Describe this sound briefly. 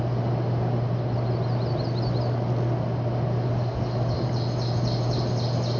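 Birds singing over a steady low hum and hiss.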